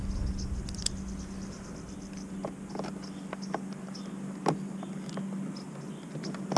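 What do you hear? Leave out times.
Scattered small clicks and taps, about eight or nine at irregular times, as a hand works a plastic cruise control switch and its wiring connector behind a steering wheel spoke. A steady low hum runs underneath.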